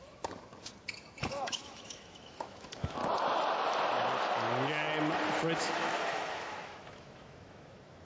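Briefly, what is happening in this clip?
Two tennis rallies on a hard court: a run of sharp racket strikes on the ball, each rally ending in a burst of crowd cheering and applause with shouts.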